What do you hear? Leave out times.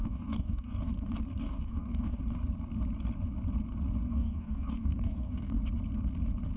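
Wind buffeting an action camera's microphone and the rumble of a mountain bike rolling over a dirt trail, with frequent sharp clicks and knocks from bumps.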